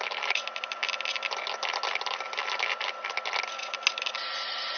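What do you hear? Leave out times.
Typing on a laptop keyboard: a quick, uneven run of light key clicks.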